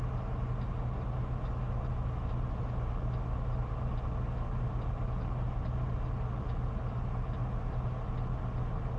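Semi-truck's diesel engine running steadily while the truck rolls slowly, heard from inside the cab as a constant low drone.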